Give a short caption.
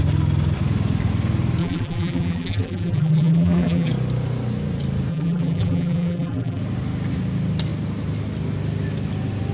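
Motor traffic running close by on the street.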